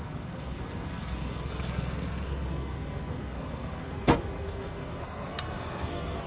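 Steady low rumble of street traffic, with a sharp knock about three and a half seconds in and a lighter click a second later.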